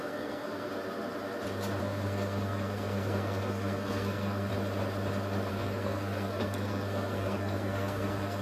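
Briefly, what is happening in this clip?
Candy Superautomatic 98 vintage washing machine running.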